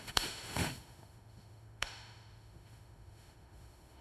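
Bare feet stepping back on a yoga mat: a sharp tap, a brief swish, then a second sharp tap about two seconds in.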